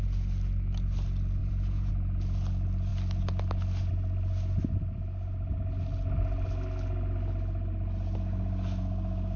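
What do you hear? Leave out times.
The motorhome's onboard generator running with a steady hum, charging the house batteries.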